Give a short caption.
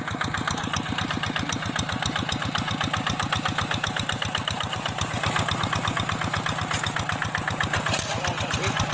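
Two-wheel hand tractor's single-cylinder diesel engine running steadily under load as it works a flooded rice paddy, with a rapid, even firing beat.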